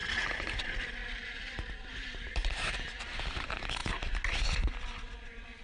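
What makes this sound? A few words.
ice scraping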